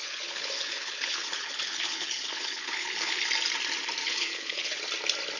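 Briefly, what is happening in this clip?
Toilet cistern refilling through its float valve after a flush.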